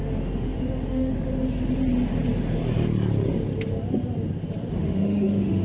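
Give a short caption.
A motor vehicle running on the road.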